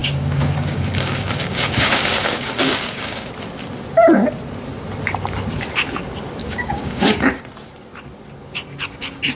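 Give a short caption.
Young Coton de Tulear puppies play-fighting.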